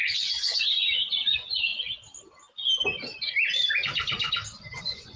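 Birds chirping and trilling in quick high calls, with a brief pause about halfway through and a fast rattling trill near the end.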